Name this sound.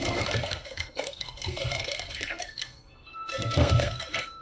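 sewing machine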